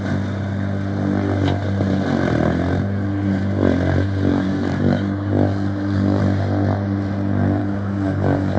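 Rank 5 hp lawn mower engine running steadily, its note sagging briefly about two and a half seconds in and wavering a few times after.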